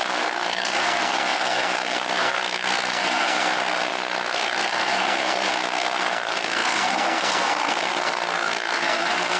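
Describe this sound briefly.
Motorcycles riding around the inside of a wooden wall-of-death drum, their engines running in a loud, continuous, steady drone.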